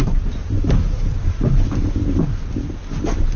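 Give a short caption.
Footsteps on wooden stairs and tatami, with low rustling handling noise from a handheld camera's microphone.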